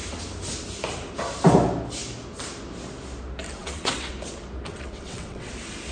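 Handling noises as a head of cabbage is moved about on a table: light rustling of its leaves, a soft thud about one and a half seconds in and a sharper knock around four seconds in.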